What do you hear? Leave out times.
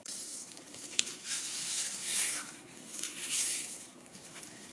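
Paper towel rustling and crinkling in gloved hands over a steady low hum.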